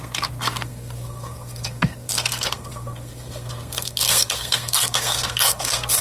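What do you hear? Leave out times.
Crinkling, rustling and tearing of a thin sheet of transfer foil being handled, with scattered light taps.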